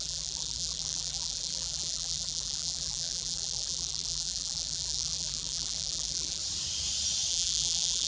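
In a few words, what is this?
insects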